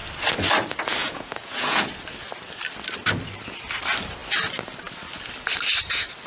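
Spinning reel being cranked in irregular spells to bring in a hooked fish, with scattered clicks and rustles.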